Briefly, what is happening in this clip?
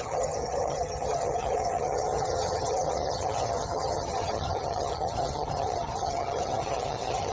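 Steady outdoor background noise: a low hum and rumble with hiss above it, with no distinct events.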